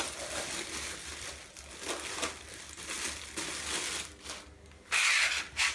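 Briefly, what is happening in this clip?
Plastic wrapping crinkling and tearing as it is pulled off a flexible tumble-dryer vent hose.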